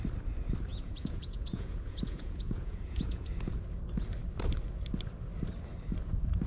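A person's walking footsteps, about two a second, with a bird giving a quick series of about ten short, high chirps from about a second in until about three and a half seconds in.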